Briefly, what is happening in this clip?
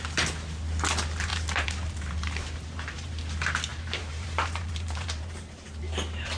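Irregular crackles and light knocks of people moving on a debris-strewn floor, over a steady low rumble.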